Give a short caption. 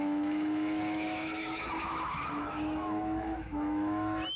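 A car doing donuts in a burnout, its engine held at high revs while the rear tyres spin and scrub. The revs dip briefly a couple of times.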